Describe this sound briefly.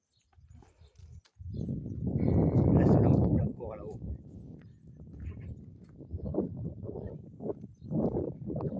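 Footsteps on a gravel and grass path as a camera holder walks.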